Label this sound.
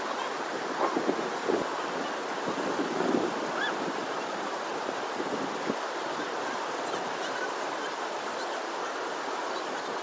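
river rapids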